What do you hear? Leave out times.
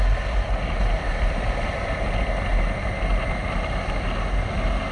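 KTM 390 Adventure's single-cylinder engine running while the motorcycle is ridden, its note swelling and easing, under heavy wind rumble on the microphone.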